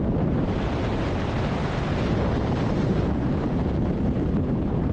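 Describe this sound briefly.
Freefall airstream blasting over the camera microphone during a tandem skydive: a loud, unbroken rush of wind noise.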